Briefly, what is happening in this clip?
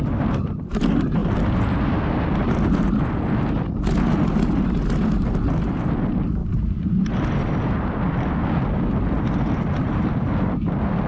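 Wind rushing over a handlebar-mounted GoPro and knobby mountain-bike tyres rumbling over a dirt trail, with sharp knocks and rattles from the bike as it hits bumps.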